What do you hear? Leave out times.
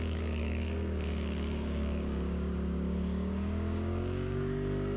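Side-by-side UTV engine running on a dirt trail, heard from inside the cab, its pitch rising and falling slowly with the throttle.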